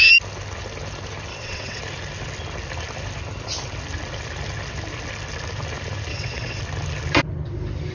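A child's short rising squeal, then the steady soft hiss of chicken curry simmering in a pan, ending in one sharp click near the end.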